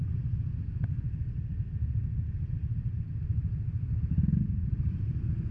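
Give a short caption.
Motor scooter engines idling, a steady low rumble.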